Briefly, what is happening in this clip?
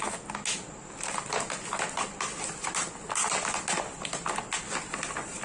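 Plastic Luvit Luscious Dark chocolate pouch and foil chocolate wrappers handled and torn open by hand: irregular crinkling and crackling with scattered sharp snaps.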